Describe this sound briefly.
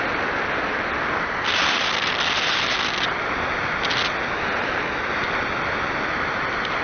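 Loud, steady rush of airflow over a model aircraft's onboard camera microphone in flight, with a few brief higher hisses.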